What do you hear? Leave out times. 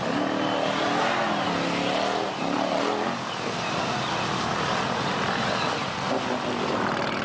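Modified Can-Am Renegade ATV with a full Muzzys aftermarket exhaust, its V-twin engine revving up and down repeatedly as the quad's mud tyres churn through deep water, with a steady rush of spray underneath.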